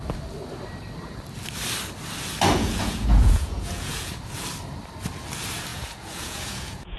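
An American Bully puppy scrabbling and rustling in long grass: repeated scraping strokes, about two to three a second, with a heavy thump about two and a half seconds in.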